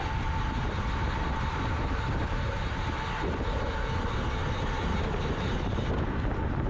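Wind rushing over the microphone of a camera on a road bike at racing speed, with tyre and road noise beneath it. A thin steady tone runs under it and fades out about five and a half seconds in.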